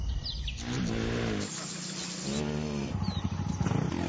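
Birds chirping briefly at the start, then dirt-bike engines revving twice, the pitch rising and falling each time.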